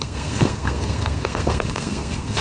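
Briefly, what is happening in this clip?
Pokémon trading cards handled and flipped through by hand: faint scattered clicks as the cards slide against each other.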